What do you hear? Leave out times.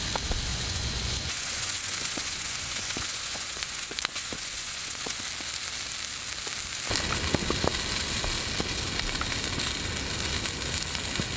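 Sliced meat sizzling on a thick black steel griddle plate, a steady hiss with scattered small pops.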